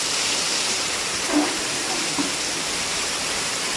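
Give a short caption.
Heavy tropical rain pouring steadily, a dense even hiss of rain on foliage and roofs.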